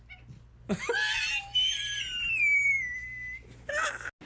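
Orange tabby cat giving one long, loud yowl that falls slowly in pitch over about two and a half seconds, answering its owner's call, followed by a short second cry near the end.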